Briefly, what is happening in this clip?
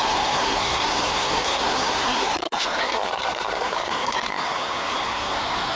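Steady rushing of a waterfall, the Crabtree Falls cascade.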